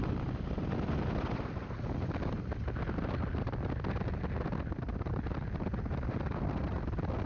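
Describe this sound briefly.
Royal Enfield Classic 500's single-cylinder engine running steadily as the motorcycle travels at road speed, with wind rushing over the microphone.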